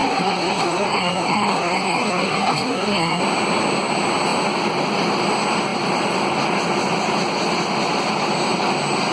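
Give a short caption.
Gear hobbing machine running: a steady, loud machine noise of motors and gearing with no clear rhythm, starting abruptly.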